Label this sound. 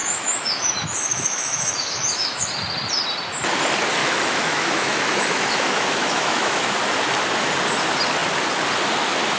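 stream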